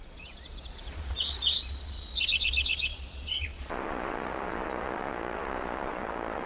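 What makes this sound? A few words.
birds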